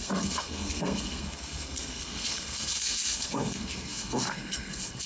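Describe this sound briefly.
Rustling and brushing of leafy potted plants as they are parted by hand, with a young chicken stirring among them.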